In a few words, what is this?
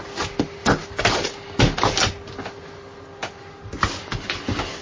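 slime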